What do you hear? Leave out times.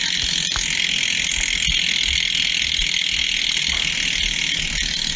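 Bicycle rear hub freewheel ticking so fast that it runs together into a steady, even buzz as the wheel coasts.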